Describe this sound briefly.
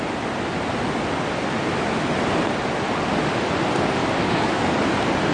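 Steady rush of river water from the granite canyon below.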